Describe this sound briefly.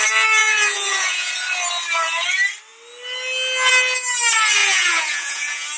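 Corded rotary tool with a Dremel cut-off disc cutting into a car's sheet-metal fender: the motor's high whine drops in pitch each time the disc bites into the metal and climbs back as it eases off. It goes in a series of short cuts.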